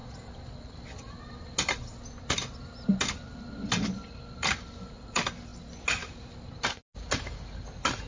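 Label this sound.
knocking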